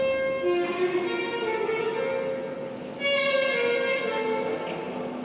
Kreuzberg, Berlin, Deutschland - Zwischengeschoss mezzanine Moritzplatz
Technically, this is not a good recording: I had a crackling paper bag in my arm, just an iphone to record and no headphones. The wind of the subway blows into the microphone, but it shows well the atmosphere of the Berlin intermediate worlds.
Under the Moritzplatz is a flat round intermediate floor with four entrances and exits, which serves as a pedestrian underpass and subway entrance. I walk around without a goal. A woman with a heavy shopping basket crosses the hall, quietly booming. I accompany her a little. Her murmuring singing overlaps with the clarinet. The clarinetist sits near the subway entrance leaned at a column and plays whenever people appear - in between, he pauses. Sometimes very long pauses (in this recording the breaks are very short). He always plays the same riffs. The reverb is impressive. Few people go and come from all directions. Only when a subway arrives the hall suddenly is full. Almost nobody stops here - there is nothing else to do but exit.